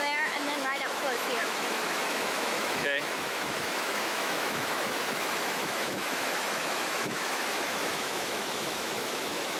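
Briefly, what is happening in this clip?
Waterfall cascading down a rock cliff: a steady, loud rush of falling water.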